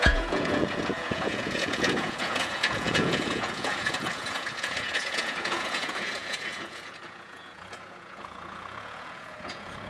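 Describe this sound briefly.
Kubota M6040 tractor's diesel engine running under load while pulling a disc plough through the soil, with scattered sharp clicks and knocks.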